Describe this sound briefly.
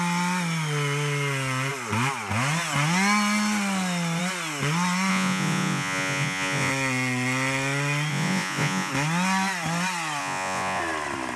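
Two-stroke chainsaw cutting into the trunk of a red oak, the engine pitch dipping under load and recovering over and over.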